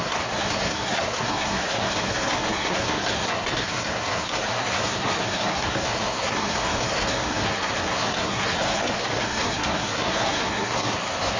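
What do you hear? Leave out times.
Heavy hail falling: a loud, steady clatter of countless hailstones striking the ground.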